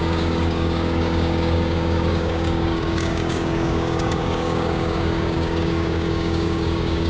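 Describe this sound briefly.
Gas chainsaw running during the felling of a maple tree's trunk sections.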